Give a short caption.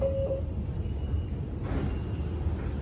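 Metro train door-closing warning.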